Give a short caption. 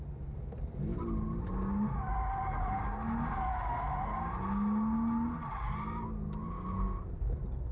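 BMW E36 drifting.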